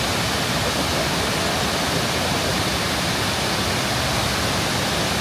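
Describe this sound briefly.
Steady rushing roar of a large multi-tiered waterfall pouring over limestone cascades into pools, even and unbroken.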